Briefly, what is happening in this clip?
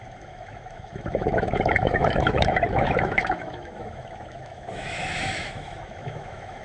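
Scuba regulator breathing heard underwater.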